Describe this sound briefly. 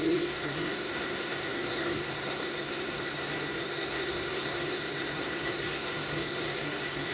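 Oxy-fuel gas cutting torch cutting through thick steel plate, its cutting jet giving a loud, steady hiss.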